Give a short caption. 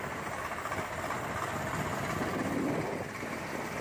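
Tractor's diesel engine running steadily as the tractor drives along a road, mixed with road noise.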